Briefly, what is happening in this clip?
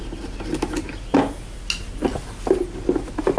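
Scattered light clicks and knocks of hand tools and a plastic scooter body panel as the last screw comes out and the cover is worked free.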